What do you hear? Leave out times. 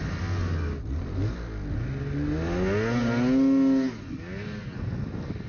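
Polaris RMK 800 snowmobile's 800 cc two-stroke twin engine revving again and again under load in deep powder, its pitch climbing and dropping with each throttle blip, about a dozen times.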